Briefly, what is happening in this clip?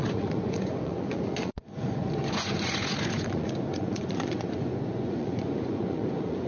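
Steady supermarket background hum from chiller cabinets and air handling.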